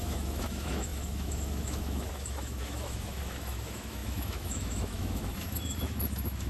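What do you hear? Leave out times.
Side-by-side UTV engine running steadily as the vehicle drives over a rough dirt track, heard from inside the vehicle, with frequent knocks and rattles from the body and suspension over the bumps.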